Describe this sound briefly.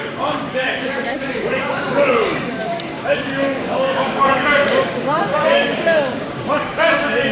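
Indistinct chatter of several voices in a large hall.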